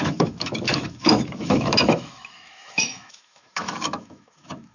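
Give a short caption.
Wrenches working at a tight fitting on an old metal tub drain pipe.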